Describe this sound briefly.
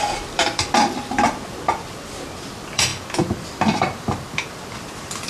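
Aluminium pressure cooker lid being fitted and locked by its handle: scattered metal clinks and scrapes.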